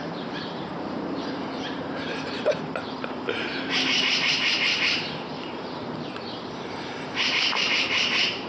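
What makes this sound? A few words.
bird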